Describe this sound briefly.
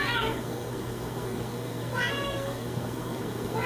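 Siamese cat meowing.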